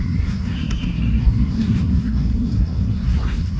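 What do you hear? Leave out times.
Scattered short bird chirps and calls over a steady low rumble.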